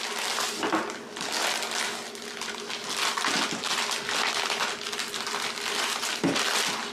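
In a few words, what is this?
plastic bag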